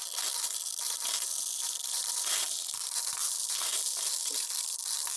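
Metal marbles clattering and clicking against each other as they are fed into, and roll along, the lanes of a plywood marble divider prototype. The marbles are moving very slowly along the lanes.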